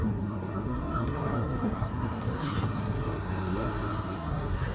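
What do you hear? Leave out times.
Tram passing close by: a loud, steady rumble of wheels and motor.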